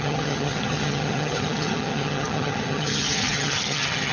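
Kitchen tap turned on about three seconds in, water running into the sink for about a second and a half before stopping, over a steady low hum.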